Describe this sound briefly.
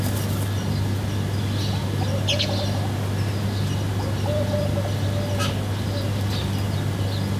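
House sparrows chirping around a ground feeding dish.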